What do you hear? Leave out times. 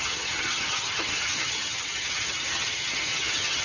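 Wagyu burger patties sizzling steadily in grapeseed oil in a discada, with a metal spatula scraping and pushing them across the pan.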